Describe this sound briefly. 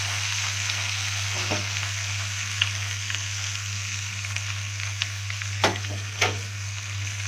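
Chopped chard greens and coriander frying in ghee and oil in a pan, a steady sizzle with stirring, as the greens are toasted to cook off their water.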